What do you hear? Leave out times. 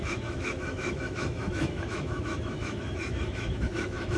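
Hand rasp scraping back and forth over a wooden gunstock in quick repeated strokes, shaping the grip.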